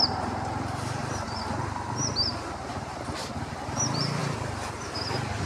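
A bird repeating a high two-note chirp every second or so, over the low steady hum of a motorcycle engine running at low speed.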